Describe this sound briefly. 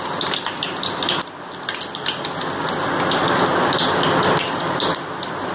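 A puffed puri deep-frying in hot oil in a steel kadai: a steady sizzle full of small crackling pops.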